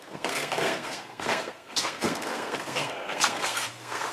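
Scattered light knocks, clicks and rustling at an irregular pace: handling noise from moving around a workshop with a hand-held camera.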